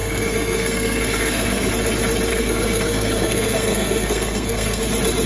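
Wood lathe running steadily, with a steady hum, while a freshly sharpened bowl gouge cuts into the end grain of a very hard wood blank, giving a continuous rough scraping. The wood is so hard that the cut makes mostly dust rather than shavings.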